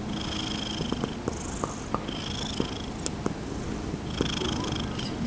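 Maine Coon cat purring softly while being scratched, with a faint breathy hiss in stretches about every two seconds and a few small clicks.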